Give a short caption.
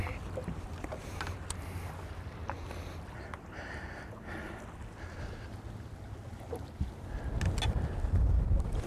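Steady low rumble of wind and lapping water around a fishing boat.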